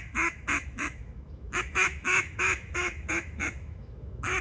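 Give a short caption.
A Black River Black Monster keyhole duck call being blown, giving duck quacks.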